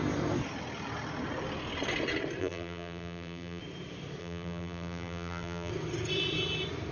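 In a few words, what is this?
traffic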